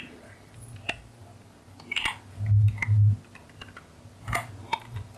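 A handful of faint, scattered computer keyboard and mouse clicks, spaced irregularly, with near silence between them.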